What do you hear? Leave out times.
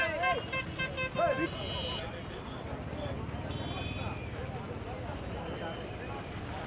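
Vehicle horns honking in congested street traffic over a crowd's chatter.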